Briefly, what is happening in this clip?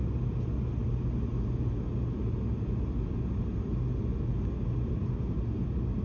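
Steady cabin noise inside a Boeing 717-200 airliner: the rear-mounted Rolls-Royce BR715 turbofans and airflow making an even low drone with a steady hum.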